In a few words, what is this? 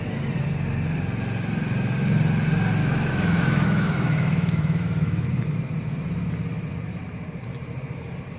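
engine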